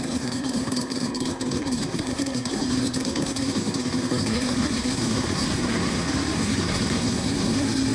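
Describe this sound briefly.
Moki 215cc five-cylinder radial engine of a giant-scale model aeroplane running on the ground, held down for a run-up. It runs steadily.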